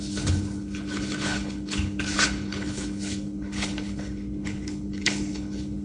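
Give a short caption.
A sheet of paper being folded and creased by hand, rustling and crinkling in short irregular strokes as the fingers press and smooth the folds, over a steady low hum.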